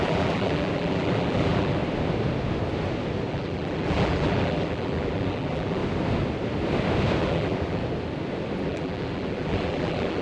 Storm Outside Metal-Framed Window
This is a field recording of a storm howling beyond the large metal window of a five storey building.
wind, window